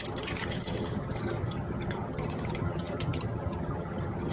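Tissue paper crinkling against the face as a man wipes his mouth, a few soft crackles in the first second. After that there is only a faint steady low hum.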